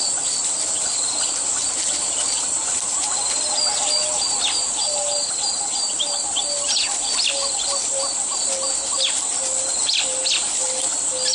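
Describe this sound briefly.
Wild nature ambience: a steady high insect drone with rapid repeated chirps.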